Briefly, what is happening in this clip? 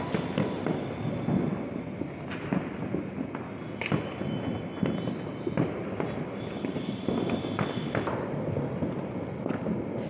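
Firecrackers and fireworks going off all over a city: sharp bangs at irregular intervals, some loud and some fainter, over a steady din of more distant ones.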